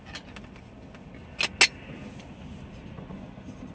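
A fresh, vacuum-sealed tin of pipe tobacco being opened: two sharp metallic pops close together about one and a half seconds in as the lid's seal breaks, with light clicks of handling the tin around them.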